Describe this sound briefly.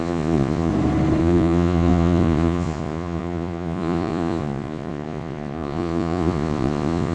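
Caterpillar C13 ACERT diesel engine of a 2009 NABI 416.15 transit bus running steadily as the bus travels.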